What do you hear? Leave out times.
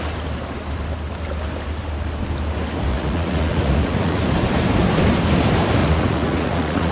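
Sea waves washing and breaking on rocks, with wind buffeting the microphone as a steady low rumble.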